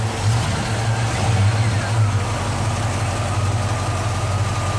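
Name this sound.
truck engine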